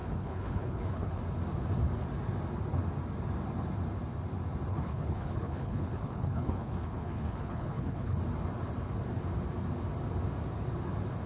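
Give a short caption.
Inside the cabin of a car cruising at highway speed, about 110 km/h in sixth gear: a steady low rumble of road and engine noise.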